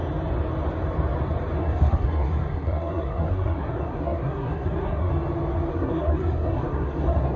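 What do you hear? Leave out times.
Cabin noise of a Solaris Urbino 18 electric articulated bus under way, heard inside.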